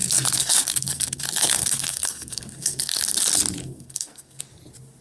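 Foil wrapper of a 2020 Playoff football card pack crinkling and tearing as it is torn open and handled. The dense crackling stops about four seconds in, leaving a few light clicks.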